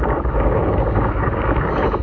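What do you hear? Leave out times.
Recorded seaside sound of waves and wind, played back through an iPhone 11's small speaker.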